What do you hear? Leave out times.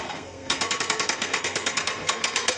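Hydraulic rock breaker on a JCB 3DX backhoe loader hammering into a concrete surface with rapid, evenly spaced blows.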